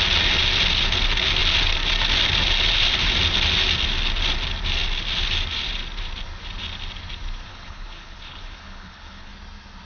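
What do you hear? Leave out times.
Wind rushing over a helmet-mounted microphone on a moving Suzuki V-Strom 650XT, with the bike's V-twin engine running underneath.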